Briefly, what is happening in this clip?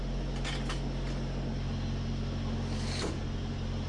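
Steady low engine drone with occasional sharp metal clanks and clinks from a cargo load bar being set in a trailer and the trailer's rear door latches being handled.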